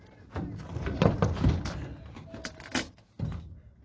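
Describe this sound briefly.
A door being worked open.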